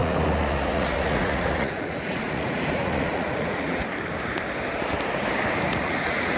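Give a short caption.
Small waves washing onto a sandy beach, a steady hiss of surf.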